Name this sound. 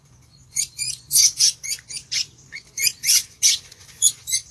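weasel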